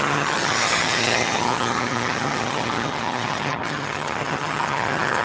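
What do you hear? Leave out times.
Steady rushing road and air noise of riding a bicycle in a group on an open road.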